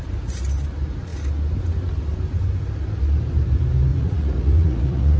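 Steady low rumble of a Honda minivan's engine and tyres heard from inside the cabin while driving.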